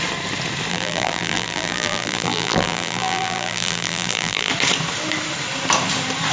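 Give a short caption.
Light crackle of napa cabbage, tofu and egg cooking in a nonstick wok, with a few sharp knocks and clicks from utensils.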